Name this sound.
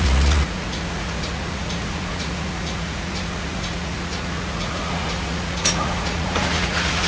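paper towel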